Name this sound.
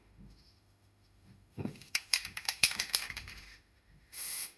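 spray can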